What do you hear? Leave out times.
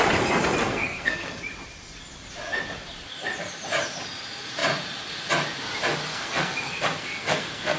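Steam goods train.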